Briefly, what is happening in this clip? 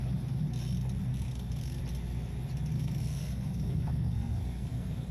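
Sportfishing boat's engine running with a steady low rumble, mixed with wind and sea noise.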